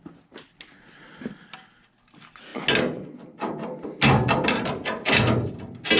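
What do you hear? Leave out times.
Hand-lever metal stretcher clacking irregularly as its handle is worked to stretch a steel patch strip into a gentle curve.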